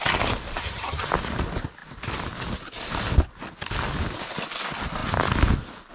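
Snowshoe footsteps crunching through deep snow, about one step a second, with a sharp knock about three seconds in.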